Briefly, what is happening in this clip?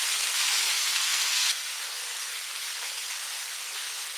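Small waterfall pouring into a rock pool: a steady rush of falling water whose level and tone jump abruptly up and down a few times.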